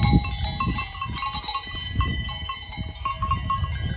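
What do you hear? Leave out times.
Several alpine livestock bells ringing continuously as the animals move and graze, their overlapping tones blending together. A low rumble comes and goes underneath.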